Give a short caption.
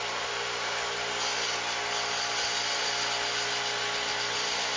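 Bench grinder starting up and running with a steady hum while a tungsten electrode is ground to a point on its stone wheel.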